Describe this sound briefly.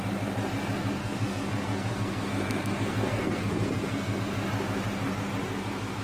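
2003 Ford Mustang GT's 4.6-litre V8 running through a Bassani exhaust with shorty headers and a catted X-pipe.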